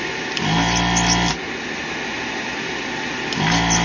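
Electric desoldering gun's vacuum pump running in two short bursts of about a second each, a steady hum, as solder is sucked off the pins of the speedometer stepper motor on the instrument cluster board.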